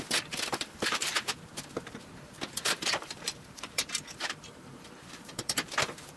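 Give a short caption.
Workshop clatter.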